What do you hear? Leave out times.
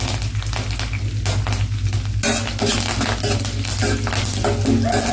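Curry leaves, dried red chillies, mustard seeds, cumin and dals sizzling and crackling in hot oil in a stainless steel kadai: the tempering for sagu.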